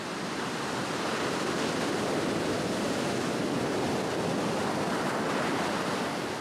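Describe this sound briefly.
Ocean surf.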